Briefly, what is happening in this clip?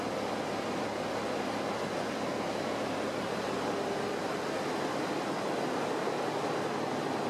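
Loud, steady machinery noise of a container ship's engine room, a dense continuous din with several steady low hums running through it.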